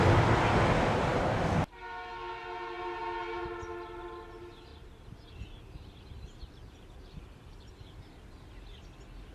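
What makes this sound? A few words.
freight train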